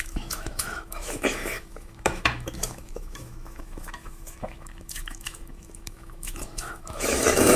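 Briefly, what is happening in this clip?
Eating noodles in soup at close range: chewing and small clicks of chopsticks and spoon against the bowl, with several slurps of noodles.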